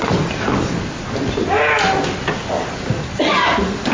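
Pause in a hall with two short human vocal sounds: one about two seconds in and a louder, abrupt one near the end, such as a cough or a brief call from someone in the room.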